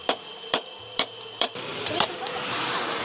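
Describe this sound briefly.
Hand hammer striking red-hot pipe steel on a steel-post anvil.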